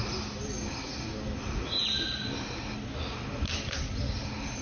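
Indoor arena ambience: a steady low hum under a faint background noise, with a brief high tone about two seconds in and two sharp knocks in quick succession past the middle.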